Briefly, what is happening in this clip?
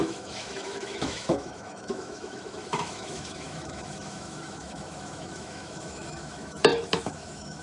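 Pots, pans and cutlery being washed at a kitchen sink with the tap running: irregular clinks and knocks of metal against metal over the sound of running water.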